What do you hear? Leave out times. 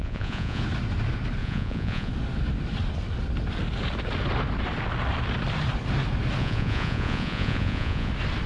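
German Luge 115 sled running downhill, its runners rumbling and scraping over packed snow, with wind rushing over the microphone.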